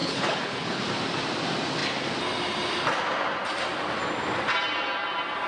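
Steady industrial machinery noise, with a few sharp metallic clanks standing out from it.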